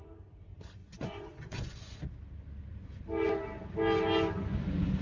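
Locomotive horn of an approaching freight train sounding two short blasts about three seconds in, over a low rumble of the train that grows louder toward the end. A few sharp clicks come before the horn.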